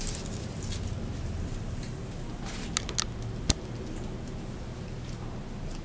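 Hands pressing and handling a mandala of stiff paper strips: light paper rustling, with three sharp clicks about two and a half seconds in.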